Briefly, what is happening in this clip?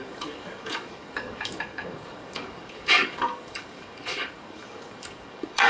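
Snow crab leg shells being cracked and snapped apart by hand, a series of sharp cracks and clicks.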